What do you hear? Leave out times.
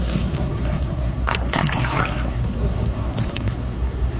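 Rubber boots wading and sloshing through shallow water.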